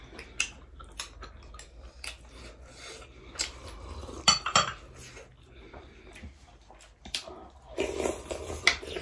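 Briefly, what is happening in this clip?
Close-up eating sounds: metal spoons clinking and scraping on glass plates and cups, with chewing and slurps of chicken soup sipped straight from small glass cups.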